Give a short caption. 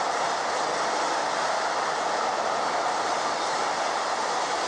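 Freight train of flat wagons rolling past close by over a level crossing.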